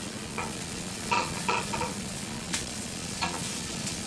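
Celery and onions sautéing in a skillet on a gas range: a soft, steady sizzle with a few short scrapes and taps of the utensil against the pan as they are stirred, the celery still a little crunchy.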